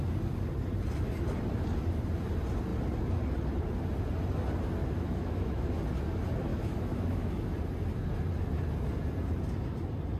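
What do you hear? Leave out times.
Ferry's engines running with a steady, loud low rumble, heard from on board.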